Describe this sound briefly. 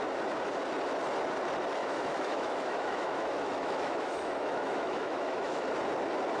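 New York City subway train running at speed through a tunnel, heard from inside the car: a steady loud rumble of steel wheels on rail, with occasional clicks.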